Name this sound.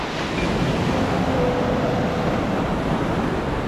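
ocean waves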